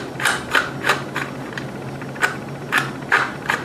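Irregular sharp clicks and clacks as the metal shift rods of a 3D-printed plastic manual transmission model are slid back and forth, moving the shift forks against their gears.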